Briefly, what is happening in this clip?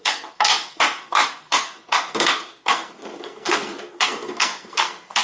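Large plastic toy blocks clattering and knocking against a clear plastic storage bin as a toddler handles them.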